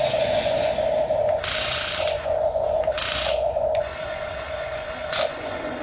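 Huina radio-controlled toy excavator's electric gear motors whirring as the boom and bucket move, the whir pulsing about three times a second, with a few short bursts of scraping noise. It gets quieter about four seconds in.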